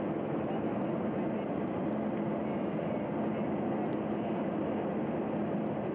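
Steady, unchanging cabin noise of an airliner in flight: the engines and rushing air heard from inside the cabin at a window seat.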